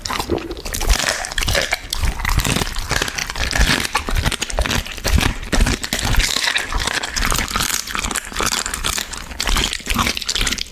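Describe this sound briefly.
Border collie chewing and crunching raw food, a dense, unbroken run of crackling bites and chomps.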